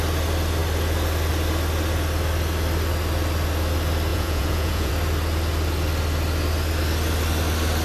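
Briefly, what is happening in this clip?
Robin DR400 light aircraft's piston engine and propeller running steadily in cruise, heard inside the cabin as a loud, even low drone.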